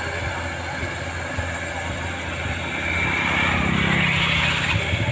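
Engines of rice-harvest machinery running: a small tracked carrier loaded with rice sacks, with a combine harvester further off. The sound steadies at first, grows louder from about halfway through, and turns into a fast, even chugging near the end.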